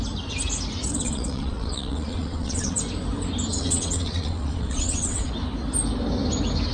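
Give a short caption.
Small garden songbirds chirping and singing, many short high calls and trills overlapping throughout, over a steady low background hum.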